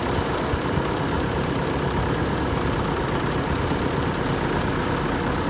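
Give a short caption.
Diesel engine of a JCB backhoe loader running steadily at an even speed.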